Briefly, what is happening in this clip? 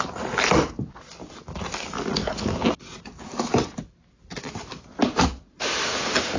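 Cardboard monitor box and plastic-bagged packing being handled: irregular rustling, crinkling and scraping with a few knocks.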